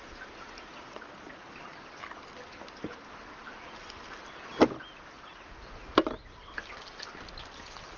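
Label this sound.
pouring water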